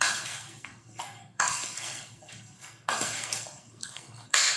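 Chicken pieces being stirred and turned in a marinade in a stainless steel mixing bowl: about five sudden knocks against the bowl, each followed by wet shuffling that fades over about a second.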